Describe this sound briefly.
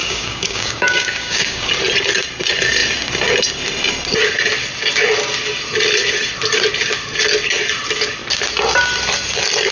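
A wooden spatula stirs dry-roasting red rice in a wide aluminium pan, and the grains rattle and scrape against the metal in irregular strokes.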